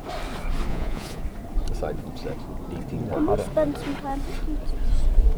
neoscenes: at the top of Greys
Colorado, USA, 11 September 2011, ~14:00